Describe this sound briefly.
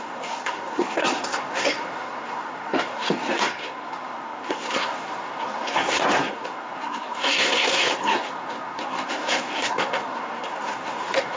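Irregular knocks and clatter of metal parts being handled on a steel-slat workbench, mixed with a large cardboard-boxed steel tabletop scraping and rustling as it is slid and set down.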